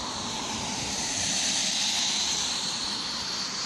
Sound effects > Vehicles
tampere car20
car, vechicle, automobile